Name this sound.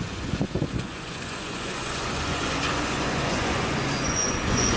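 vehicle engine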